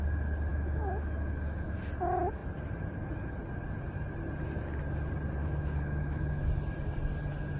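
Steady high-pitched insect chorus, crickets or similar, with two short animal calls about one and two and a half seconds in, the second louder.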